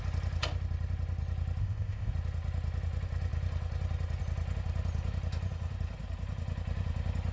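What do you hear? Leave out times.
Polaris RZR Turbo side-by-side's turbocharged twin-cylinder engine idling steadily.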